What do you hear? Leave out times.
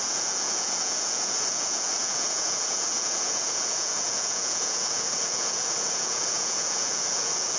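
Waterfall plunging into a rock pool: a steady rushing hiss of falling water.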